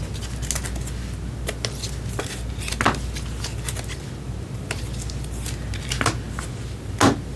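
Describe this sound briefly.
Trading card pack wrappers being torn open and crinkled by hand.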